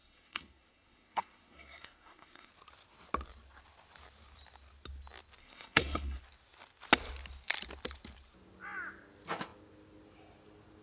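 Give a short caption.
Wood being chopped and split.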